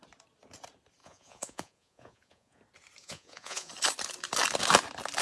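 Foil wrapper of a Panini Mosaic baseball card pack being torn open by hand and crinkling, starting about halfway through, after a few faint clicks.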